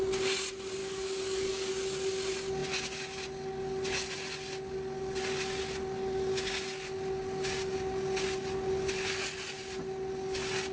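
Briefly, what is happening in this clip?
CNC plasma cutter torch cutting steel plate: the steady hiss of the plasma arc and its compressed-air jet.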